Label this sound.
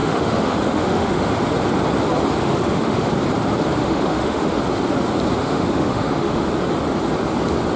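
ocean waves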